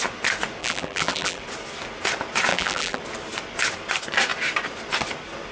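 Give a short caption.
A tarot deck being shuffled in the hands: the cards give irregular clusters of sharp snaps.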